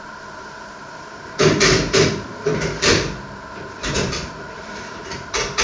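A string of sharp knocks and clatters from kitchen cupboard doors and the things inside them being handled, with a denser rattle near the end.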